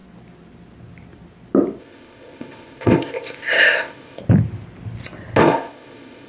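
A woman burping after gulping soda: four short, sharp burps roughly a second apart, the last the loudest, with a softer voiced mouth sound between the second and third.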